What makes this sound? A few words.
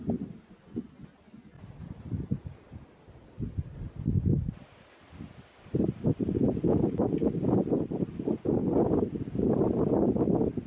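wind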